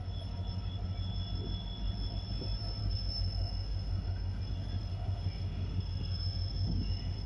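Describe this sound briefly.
WDG4 diesel-electric locomotive's two-stroke V16 engine running as the locomotive passes slowly, a steady heavy low rumble, with a steady high-pitched tone above it.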